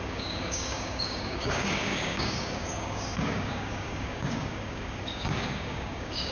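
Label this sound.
basketball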